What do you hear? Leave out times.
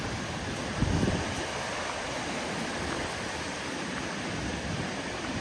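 Caspian Sea surf breaking and washing up a shallow beach in a steady rush, with gusts of wind buffeting the microphone in low rumbles.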